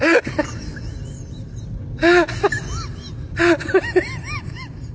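A person laughing in wheezing, breathless bursts, three times, each a gasp of breath with short squeaky voiced 'ha's.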